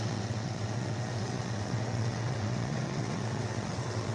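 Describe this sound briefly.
Pressure washer running while its water jet sprays the coil fins of an air-conditioning unit during a coil cleaning: a steady motor hum under the hiss of the spray.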